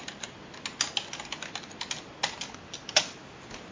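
Typing on a computer keyboard: a faint run of irregularly spaced key clicks.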